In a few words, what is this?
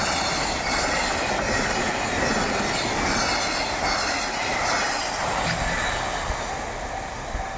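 freight train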